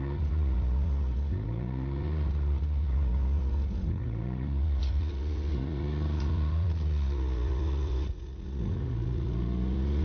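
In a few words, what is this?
car exhaust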